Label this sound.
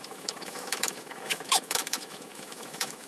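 fire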